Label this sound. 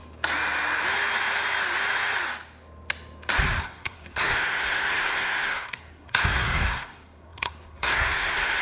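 drill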